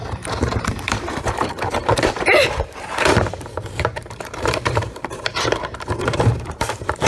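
Cardboard packaging and hard plastic toy-train pieces being handled and tugged at: irregular rustling and scraping with many sharp clicks and knocks.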